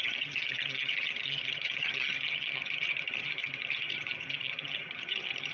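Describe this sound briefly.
Breaded chicken balls deep-frying in hot oil.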